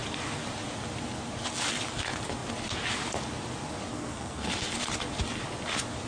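Compound Kings Cotton Cloud fluffy slime squished and stretched by hand, giving faint, scattered little crackles and squelches in small clusters.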